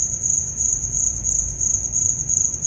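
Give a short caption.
Male cricket singing by rubbing its raised forewings together: a continuous, rapidly pulsing, high-pitched trill.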